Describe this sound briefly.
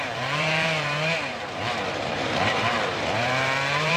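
Engine of a homemade saw rig running under load.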